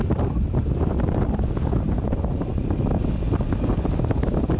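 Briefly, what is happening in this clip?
Wind rushing loudly and steadily over the microphone of a motorcycle riding along at road speed, with the bike's engine running underneath.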